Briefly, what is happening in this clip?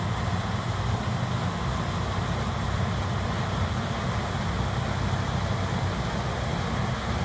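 Diesel engines and threshing machinery of a Claas Lexion 760 TerraTrac combine harvester cutting maize and unloading into a tractor-drawn trailer alongside, with the tractor's engine mixed in: a steady, unbroken drone.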